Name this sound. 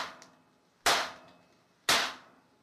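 hammer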